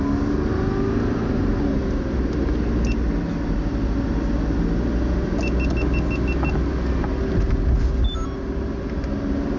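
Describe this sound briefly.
Car engine and tyre noise from inside the cabin as the car drives on a wet road.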